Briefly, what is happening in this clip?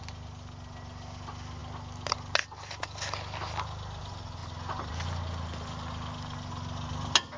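Suzuki Jimny's small engine running at low revs as it crawls over rocks, the revs rising and falling with the throttle. A few sharp knocks stand out along the way.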